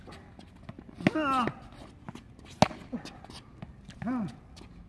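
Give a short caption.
Rushball rally.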